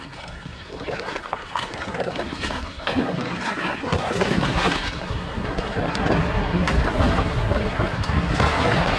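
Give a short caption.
Kayaking on a river.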